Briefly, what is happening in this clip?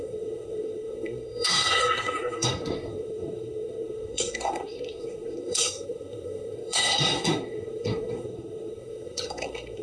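Metal ladle clinking against a wok and a stainless steel strainer while ginger water is ladled through: about a dozen sharp metallic clinks, several ringing briefly.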